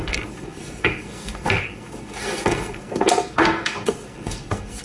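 A plastic blender motor base being handled and shifted on a countertop: a string of irregular knocks and clatters, the motor not running.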